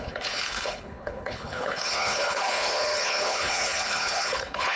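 Yigong toy RC excavator's small electric motors whining steadily for about two and a half seconds as the arm swings and lifts, the pitch rising slightly and settling back. Light clicks and rattles come before it, and a short scraping burst comes near the end.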